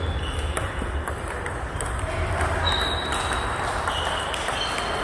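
Table tennis balls clicking on paddles and tables, a scattered run of sharp knocks from several tables being played at once.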